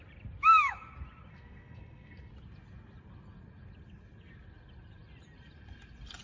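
A single loud, shrill alarm call of a spotted deer (chital) about a second in, short and falling in pitch: a deer sounding the alarm at a leopard on its kill.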